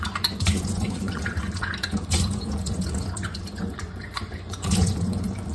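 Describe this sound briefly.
Kitchen tap running into a sink while a porcelain cup is washed under the stream, with scattered light knocks of china against the sink.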